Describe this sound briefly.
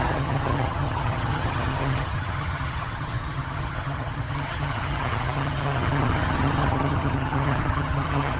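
Steady low rumble of wind buffeting the microphone, mixed with street traffic noise, while riding an FLJ K6 electric scooter through city streets.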